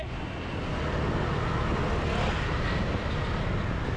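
Steady wind and road rush from riding a motor scooter, with a low engine rumble underneath; it grows a little louder about a second in.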